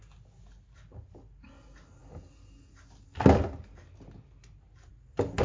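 Plastic fittings and tubing of a reverse-osmosis water filter being handled as test valves are taken off: a few light clicks, then two loud knocks about three and five seconds in.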